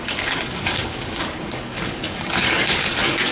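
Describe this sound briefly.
Slime packed with small plastic tube pieces being squeezed and pressed by hand, making faint crackling clicks as the pieces shift against each other.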